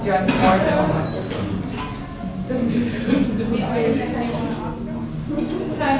cologne, aachenerstrasse, cafe schmitz - soup and cheese cake
dinner time at metzgerei schmitz, goulash soup and cheese cake
2 March